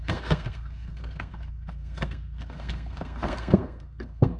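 Cardboard box being torn open and an aerosol can pulled out of it: rustling and tearing cardboard with a series of sharp knocks and thumps, the loudest near the end, over a steady low hum.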